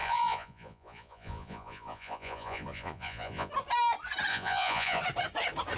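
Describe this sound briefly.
Chickens squawking and clucking in a commotion.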